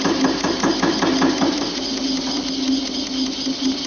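Eckold Kraftformer cold-forming machine hammering an aluminium angle section with its beak-shaped tool, stretching it into a curve: rapid, even strokes over a steady motor hum.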